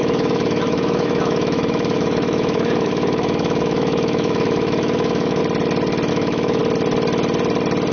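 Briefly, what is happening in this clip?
A small engine running steadily at an unchanging speed, a constant hum.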